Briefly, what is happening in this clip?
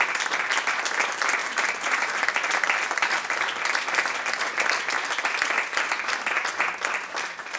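Audience applauding.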